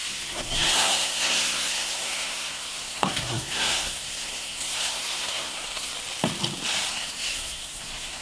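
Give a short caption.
Spicy beef tripe stew sizzling steadily in a hot pot. A few sharp knocks are heard, the first as a metal ladle meets the pot.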